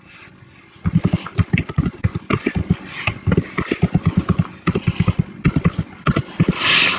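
Typing on a computer keyboard: a quick run of keystrokes entering a search term, followed near the end by a short soft hiss.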